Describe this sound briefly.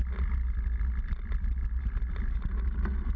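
Steady low rumble of wind and frame vibration on a seatpost-mounted camera while a mountain bike rides a rough dirt trail, with scattered knocks and rattles from bumps.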